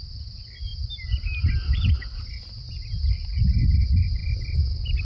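Evening insect chorus, a steady high chirring, with scattered short chirps and a quick run of repeated notes about four and a half seconds in. Low rumbling swells, loudest around one and a half and three and a half seconds in, run underneath.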